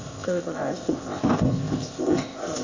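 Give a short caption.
Men's voices calling to coax cattle, with a few sharp knocks of hooves on the metal loading ramp of a livestock trailer.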